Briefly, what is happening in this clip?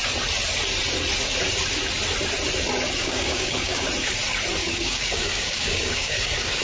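Steady hiss of falling or running water.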